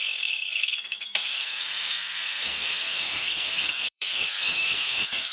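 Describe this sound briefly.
Handheld circular saw running on a rail jig, its blade cutting across a wood block in repeated shallow passes: a high whine and rasping cut whose pitch keeps dipping and recovering as the blade bites into the wood. The sound breaks off abruptly several times.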